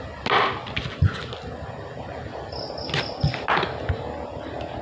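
Handling noise from a USB charging cable and a plastic power bank being picked up and moved: a few sharp knocks and clicks, the loudest about half a second in and again past the middle.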